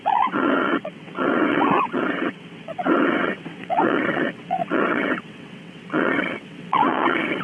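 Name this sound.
barn owl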